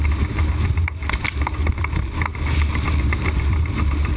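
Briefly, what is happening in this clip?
Strong wind buffeting the microphone as a steady low rumble, over the rush and spray of water along the hull of a Farr 45 racing yacht sailing at high speed in about 30 knots of wind, with a few scattered knocks.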